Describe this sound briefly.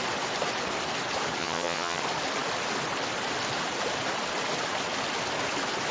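Shallow rocky stream rushing over stones and small cascades, a steady, unbroken rush of water.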